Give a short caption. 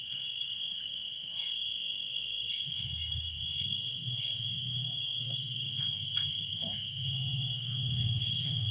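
A faint, steady high-pitched whine in several bands, with small clicks and rustles as fingers work through a small dog's fur.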